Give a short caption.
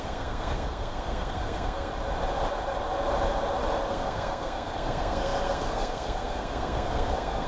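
A car driving along a road: steady tyre and engine noise with a constant low rumble that does not rise, fall or break.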